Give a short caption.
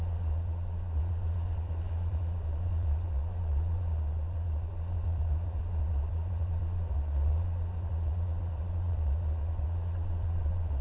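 Steady low rumble of an idling truck engine, with a couple of brief faint crackles late on.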